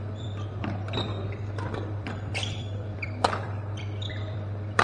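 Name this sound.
badminton racket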